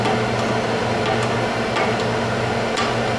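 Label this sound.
3D printed part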